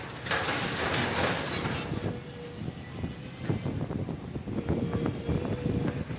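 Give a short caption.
Wind buffeting the microphone over city street noise, with a faint steady hum that comes and goes.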